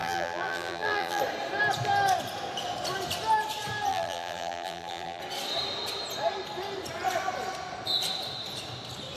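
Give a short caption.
Basketball game play in a large gym: a ball bouncing on the hardwood court, sneakers squeaking, and players and onlookers calling out.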